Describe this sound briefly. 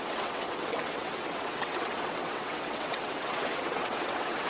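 Steady rushing of a large whitewater river rapid, the churning waves giving an even, unbroken wash of noise.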